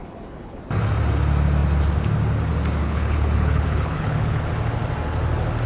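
Small tractor's engine running with a low, steady drone; it cuts in suddenly about half a second in and cuts off suddenly about five seconds later.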